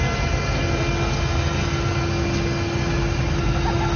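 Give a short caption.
Steady city street ambience of idling vehicle engines at an intersection.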